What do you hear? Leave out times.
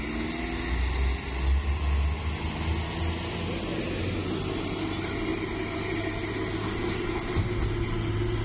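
Diesel engines of heavy trucks labouring uphill under load, a steady low engine drone; the thick black smoke they pour out is the sign of engines working hard on the climb.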